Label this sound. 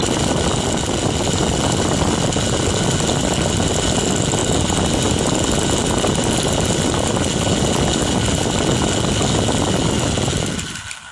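power drill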